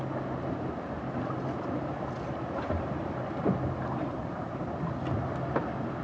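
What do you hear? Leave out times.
A boat's engine humming steadily at low revs under wind and water noise, with a few light knocks along the way.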